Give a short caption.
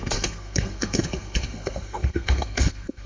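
Typing on a computer keyboard: quick, irregular key clicks.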